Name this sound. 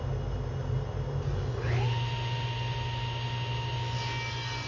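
table saw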